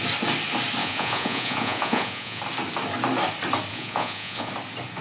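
Onions and freshly ground coconut masala paste sizzling in hot oil in a nonstick pan while a steel ladle stirs and scrapes them in quick, repeated strokes: the paste being fried through.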